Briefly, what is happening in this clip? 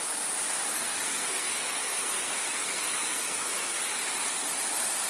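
Waterfall and mountain stream rushing over boulders: a steady, even rush of water that does not change.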